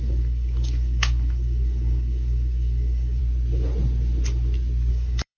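Kitten purring: a loud, steady, low rumble, with a few small clicks.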